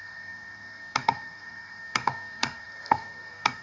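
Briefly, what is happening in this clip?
Computer mouse clicking: about fourteen sharp, separate clicks at uneven intervals, several in quick pairs, over a faint steady high-pitched whine.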